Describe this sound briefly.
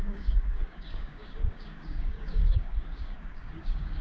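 Small birds chirping in the open.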